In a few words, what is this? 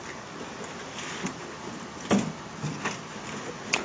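rats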